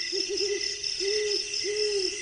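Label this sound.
night animals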